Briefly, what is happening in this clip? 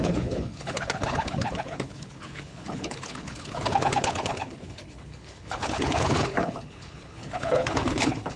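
A loft full of domestic pigeons cooing continuously in a small enclosed room.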